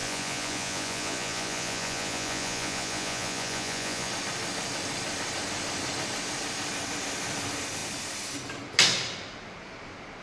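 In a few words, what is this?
compressed air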